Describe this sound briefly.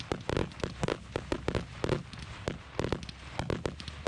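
Professional 1.3G display fireworks heard from the mortar-rack firing line.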